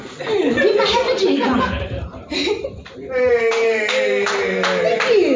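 A woman's voice through a microphone, vocalising without clear words, with a long held note about three and a half seconds in. A few sharp claps cut through.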